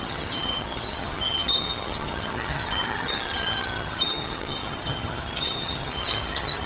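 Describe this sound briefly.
Metal wind chimes ringing on and off in gusty wind, several high tones overlapping and hanging on, over a steady rush of wind.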